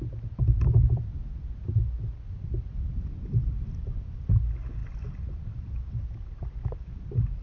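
Double-bladed paddle strokes splashing into the sea as a kayak is paddled, a splash every second or so, over a constant low rumble of water and hull.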